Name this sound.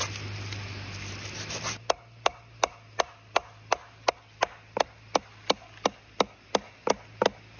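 knife chopping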